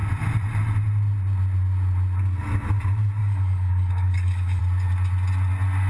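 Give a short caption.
Abarth 500 Assetto Corse race car heard from inside its stripped cabin under a steady heavy low rumble. Its turbocharged four-cylinder engine runs hard at racing speed, swelling and easing as the driver comes off and back on the throttle for corners.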